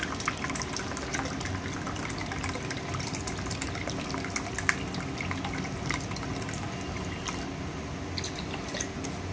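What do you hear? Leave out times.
Soy sauce being poured out, trickling and dripping, with a scatter of small drips and ticks throughout.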